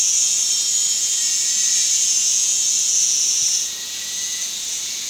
forest border sound in last days of summer season São Sebastião da Grama - SP, Brasil - forest border sound in last days of summer season
You listened insects doing noisy in a sunny day in the final of summer season near a high altitude forest in southeast of Brazil.
Região Sudeste, Brasil, 12 March, 11:54